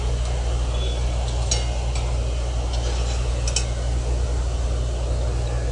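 Stainless steel wire skimmer lightly clinking against a steel kadai a few times as fried kachoris are lifted out of the oil, the sharpest clink about three and a half seconds in, over a faint steady low hum.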